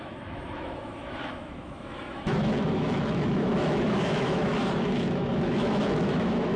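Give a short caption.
F-22 Raptor's twin turbofan jet engines during an air-show flying display: a loud, steady jet noise.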